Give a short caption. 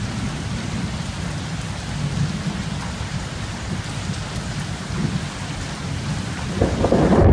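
Thunder rumbling over steady rain.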